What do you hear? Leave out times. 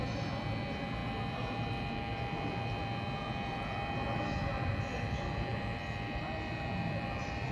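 Busy railway platform ambience: a steady electrical hum with several held tones over indistinct voices.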